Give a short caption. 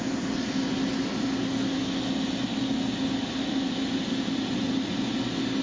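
1995 Toyoda CNC horizontal machining center running with its spindle turning: a steady machine hum, one held tone over an even hiss.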